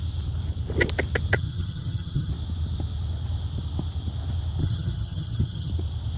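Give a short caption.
Outdoor field ambience.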